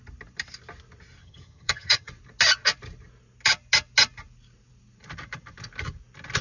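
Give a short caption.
Hands and tools working wires into a metal electrical disconnect box: scattered clicks, taps and small rattles.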